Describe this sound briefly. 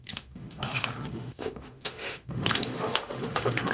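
Close-miked eating sounds: wet chewing, slurping and mouth smacks as braised kimchi and pork belly are eaten from a wooden spoon.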